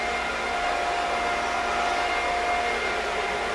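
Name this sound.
background noise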